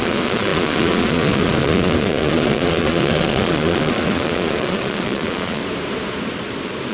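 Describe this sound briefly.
Sea surf breaking against a rocky shore.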